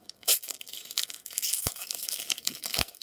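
Foil wrapper of a Pokémon trading card booster pack crinkling and tearing as it is opened by hand, with a few sharp crackles along the way.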